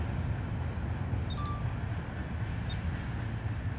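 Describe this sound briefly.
BNSF double-stack intermodal freight train rolling by on the mainline: a steady rumble of wheels on rail that slowly fades as the last cars pull away.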